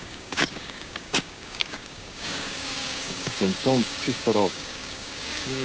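Quadcopter drone flying overhead, its propellers giving a thin, high buzz that sets in a little under two and a half seconds in and carries on.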